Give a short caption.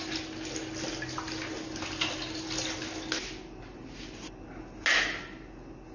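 Kitchen tap running water over button mushrooms in a plastic colander, with a steady hum.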